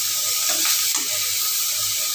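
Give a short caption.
A spoon stirring and scraping carrot and green bean pieces in a metal wok, with scattered clinks against the pan, over a steady hiss of the vegetables sizzling in oil.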